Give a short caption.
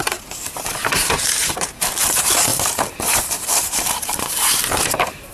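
Pages of a paper model-kit instruction booklet being handled and turned over.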